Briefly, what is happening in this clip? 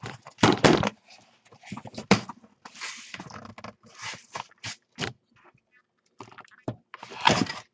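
A cardboard shipping case being handled and opened: a box cutter slitting the packing tape, with irregular scraping and thunks of the cardboard as the flaps are pulled open.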